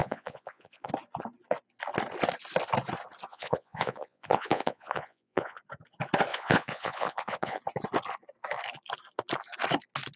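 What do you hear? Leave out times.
A 2016 Donruss Optic baseball card blaster box and its foil packs being torn open by hand: a long run of crackling rips and crinkles.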